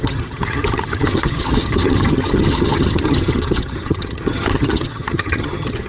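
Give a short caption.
Mountain bike riding fast down a dirt trail: the bike rattles and clatters over roots and bumps, with wind rumbling on the camera mic.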